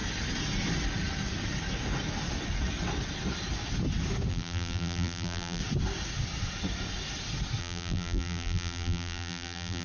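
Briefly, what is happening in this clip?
Hawthorn Leslie 0-6-0 saddle-tank steam locomotive hissing steam as it runs in with its coaches rolling past.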